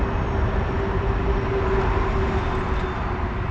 Bolton Hill, Baltimore, MD, 美国 - Train pulling in harmony
Train pulling in behind Fox building
Danielle Hou